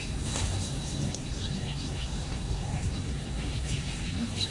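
A small bird calling a quick series of about ten short rising chirps over a second and a half, over steady low outdoor background noise.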